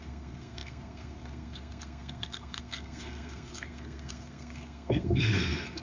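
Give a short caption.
Utility knife blade scratching and slicing through a candle's paper wrapping, faint small scrapes and clicks scattered through.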